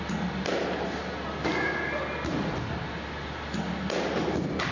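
Softball batting practice in a netted cage: several sharp knocks and thuds of bat on ball and balls hitting the netting, the strongest near the end, over the steady hum of a large hall.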